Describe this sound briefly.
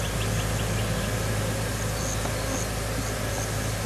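Honeybees buzzing over the frames of an opened hive, a steady low hum.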